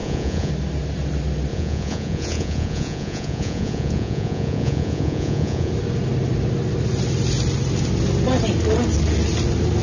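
City transit bus running, heard from inside the passenger cabin: a steady low engine and road drone that grows a little louder over the last few seconds.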